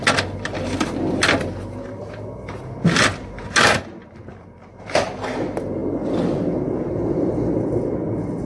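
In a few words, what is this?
knocks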